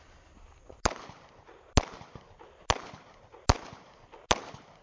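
Semi-automatic pistol fired six times at targets, the shots about a second apart, with the last pair closer together.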